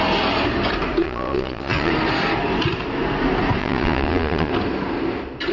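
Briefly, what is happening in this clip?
TTY computer-controlled industrial pattern sewing machine running at speed, stitching shoe-upper pieces held in a template clamp.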